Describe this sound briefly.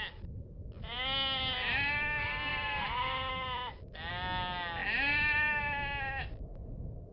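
Long-tailed goral calling: a few short, sharp high calls.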